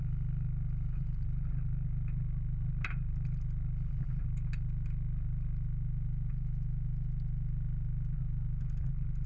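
Pickup truck on the move, its engine and driving noise a steady loud low rumble heard from the open truck bed, with a few sharp clicks and knocks over it.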